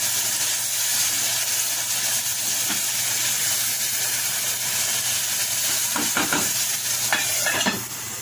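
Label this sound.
frying food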